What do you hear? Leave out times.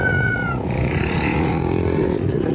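Several small street motorcycles running at once, their engines making a dense, steady noise.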